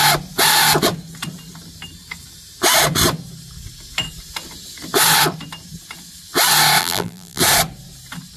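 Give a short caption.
Power impact wrench run in bursts on a bolt at the base of a tractor's engine, a whine over a loud hammering rattle.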